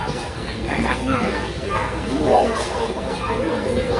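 A dog barking amid crowd chatter.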